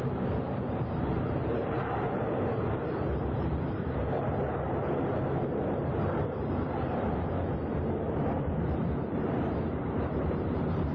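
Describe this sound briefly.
Boeing 727-200 freighter's three Pratt & Whitney JT8D turbofans at takeoff power during the takeoff roll: loud, steady jet noise that holds level throughout.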